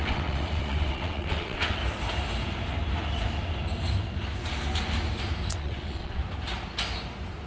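New York City subway train running in the tunnel: a steady low rumble with a few sharp clicks of wheels over rail joints, getting a little quieter near the end as it pulls away.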